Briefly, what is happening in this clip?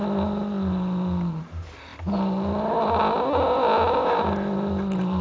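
Domestic cat growling with a wristband held in its mouth, guarding it: two long, low growls.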